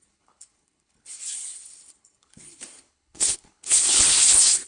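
Soft grass broom swishing across a concrete floor in a few strokes, the last and loudest about a second long near the end.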